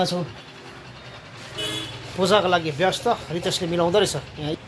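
Speech: a person's voice talking in short phrases, opening with one drawn-out vowel, with a brief high tone about one and a half seconds in.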